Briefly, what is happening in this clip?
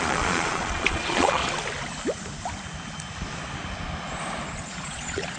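Small waves gently lapping and washing on a sandy shore, swelling and easing, with wind buffeting the microphone.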